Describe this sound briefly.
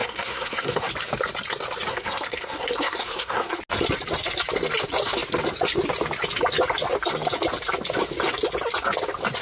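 Wild boar sow and piglets eating from a wooden trough, a dense, irregular run of wet chewing and slurping smacks.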